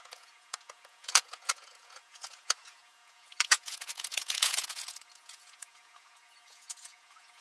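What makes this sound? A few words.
handling noise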